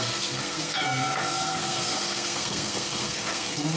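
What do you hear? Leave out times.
Vegetables sizzling in hot oil in an aluminium pot on a gas stove, stirred with a metal spatula that clicks and scrapes against the pot.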